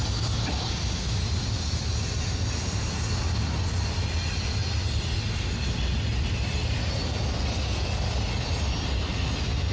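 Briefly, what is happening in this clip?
Freight train of intermodal and auto-rack cars rolling steadily past, a continuous heavy rumble of wheels on rail, with brief high wheel squeals now and then.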